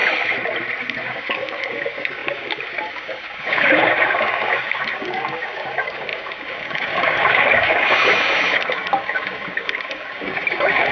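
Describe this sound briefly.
Scuba diver breathing through a regulator underwater, heard through the camera housing.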